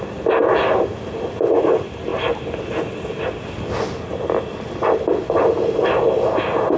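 Doppler blood-flow monitor's speaker sounding the pulsing of a dog's artery under a steady hum. A few louder, irregular scraping bursts come through as tape is wrapped over the probe.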